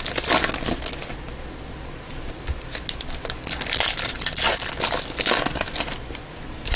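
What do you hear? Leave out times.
Trading card pack wrappers crinkling and tearing open in irregular bursts as packs are unwrapped by hand.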